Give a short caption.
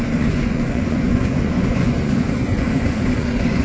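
An engine running steadily with a low rumble, and a few brief higher-pitched noises over it.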